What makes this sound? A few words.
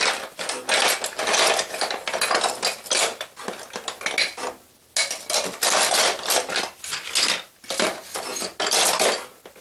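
rustling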